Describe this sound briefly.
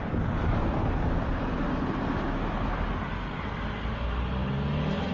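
Crows calling repeatedly over street ambience.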